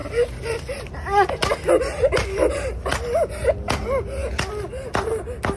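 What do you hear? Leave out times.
A small hammer striking paper workbook pages lying on brick pavers.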